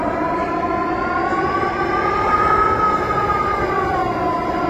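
Storm wind from a violent windstorm howling, with a whistling tone that rises in pitch around the middle and falls back, over a steady rush of wind.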